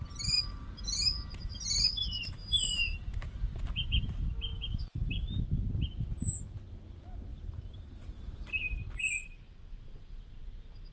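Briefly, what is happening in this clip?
A horse neighing.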